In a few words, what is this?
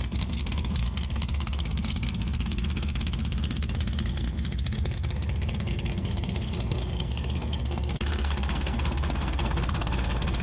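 car engine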